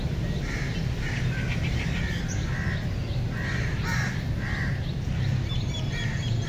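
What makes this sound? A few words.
birds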